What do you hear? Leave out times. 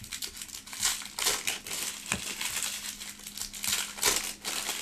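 Trading card pack wrappers crinkling and tearing as packs are ripped open, in quick irregular bursts of crackle, over a faint steady low hum.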